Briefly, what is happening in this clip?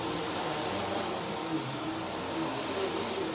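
Upright vacuum cleaner running steadily with a high whine, its brush roll working through a thick shag rug as it is pushed back and forth, the motor note wavering a little with the strokes.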